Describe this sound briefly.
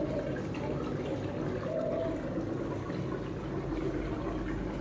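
Steady running and splashing water of a koi pond.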